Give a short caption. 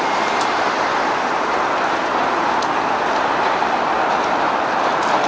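City street traffic: a steady wash of passing cars.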